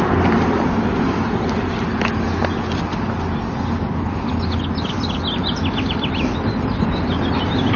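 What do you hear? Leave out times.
Outdoor ambience of passing road traffic.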